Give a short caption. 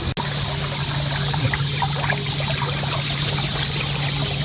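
Shallow stream water trickling, with scattered faint small ticks over a steady high hiss.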